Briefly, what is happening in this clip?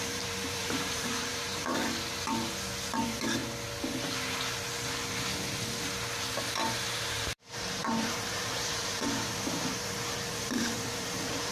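Sliced onions sizzling in hot oil in a metal pan.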